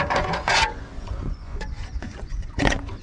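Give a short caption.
A crappie flopping on a fiberglass boat deck: irregular knocks and slaps, over a low steady rumble.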